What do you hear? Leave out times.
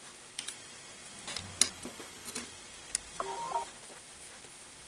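Sparse light clicks and taps of small metal parts and a hex key being handled on a power-feed housing during reassembly.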